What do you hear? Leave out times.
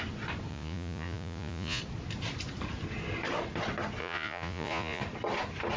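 Metal forks clicking and scraping in plastic takeout bowls, with close-up chewing of food: many short, irregular clicks.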